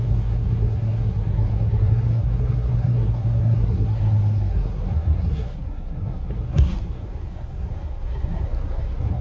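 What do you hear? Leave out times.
Diesel engine of a First South Yorkshire bus heard from inside the passenger saloon while under way: a steady low engine hum whose pitch steps up and down several times as the bus speeds up and slows.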